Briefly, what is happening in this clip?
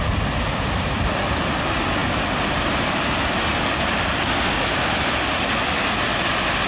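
River water pouring over a low concrete weir.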